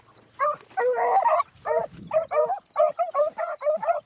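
Beagle hounds baying on a trail: a longer bay about a second in, then a fast string of short yelping barks, about three a second.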